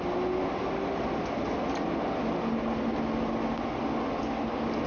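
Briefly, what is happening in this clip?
Phoenix Sky Harbor Sky Train, a rubber-tyred automated people mover, running along its elevated guideway, heard from inside the car as a steady rumble.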